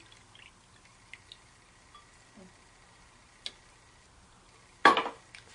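A drinking cup being handled, with a few faint small clinks, then a single sharp knock a little after four and a half seconds in.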